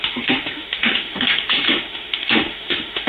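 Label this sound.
cat claws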